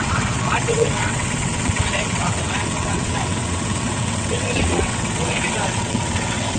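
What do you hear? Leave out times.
Engine running and road noise heard from inside a moving auto-rickshaw.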